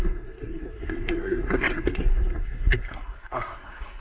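Swimming-pool water heard through a submerged GoPro 11: a muffled low rumble with a steady hum and scattered sharp clicks and taps. The hum stops about three seconds in.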